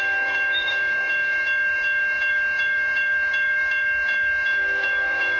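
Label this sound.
crossing bell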